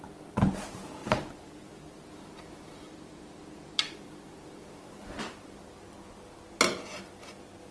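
A glass cutting board being lifted off a plastic tray and set down on a countertop: about five separate sharp knocks and clinks, the loudest about half a second in and again near the end.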